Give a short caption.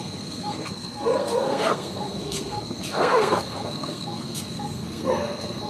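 Insects trilling steadily on one high tone.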